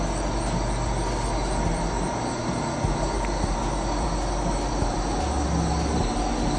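Steady outdoor chorus of insects, with a constant high trilling and background ambience.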